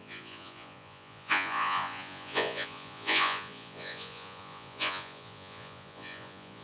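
Steel spoon scraping and knocking against a deep wok-style pan while stirring chicken pieces and chopped tomatoes, over a low frying sizzle. The strokes begin about a second in and come irregularly, roughly one a second.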